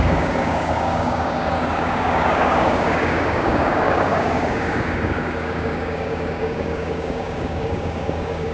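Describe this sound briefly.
A steady engine hum runs under wind on the microphone.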